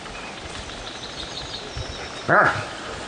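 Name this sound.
dog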